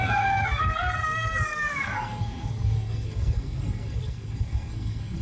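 A rooster crowing once, a drawn-out call of about two and a half seconds that falls in pitch at the end.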